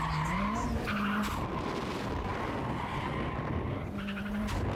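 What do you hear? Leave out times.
Nissan Silvia drift car heard from inside the cabin on a drift run. The engine revs rise and fall again and again as the car is held flat out through left-right transitions, with tyre screech throughout.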